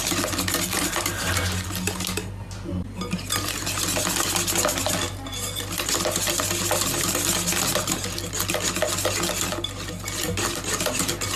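Metal balloon whisk beating a thick egg, sugar and cornstarch batter in a bowl: a fast, continuous scraping and ticking of the wires against the bowl, with two brief pauses about two and a half and five seconds in.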